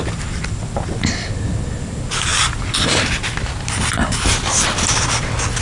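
Pages of a book being leafed through close to the microphone: a few sharp page clicks, then a longer stretch of busy paper rustling and flipping from about two and a half seconds in.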